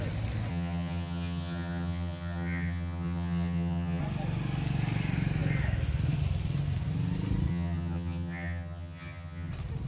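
A motor vehicle engine running close by, a steady low rumble, with indistinct voices faintly in the background.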